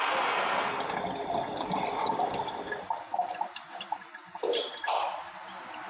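Whipped cream being spread on sponge-cake layers with a spatula: soft, wet scraping and squishing with a few light clicks. It is loudest in the first three seconds, with another short burst near the end.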